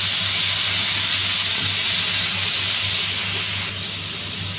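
Vinegar poured into a hot pan of sautéed pork intestines, hissing and steaming loudly, then easing off about four seconds in.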